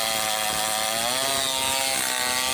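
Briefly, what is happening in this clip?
Two-stroke chainsaw at high revs ripping lengthwise through a coconut palm log.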